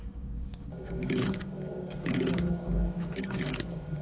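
Typing on a computer keyboard: irregular key clicks.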